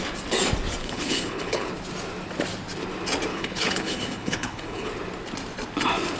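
Metal frame tubes of a kayak being handled and joined, with scattered light clinks and knocks and some rustling of the hull fabric.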